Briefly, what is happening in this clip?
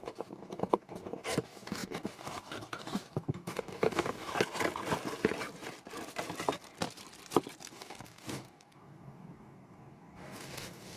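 A cardboard parts box slit open with a utility knife, its flaps pulled open, and a grille star drawn out of crinkling plastic wrap.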